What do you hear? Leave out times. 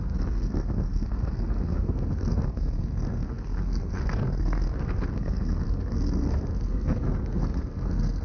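Steady rumbling wind noise on a bike-mounted action camera's microphone as the road bike rides at speed.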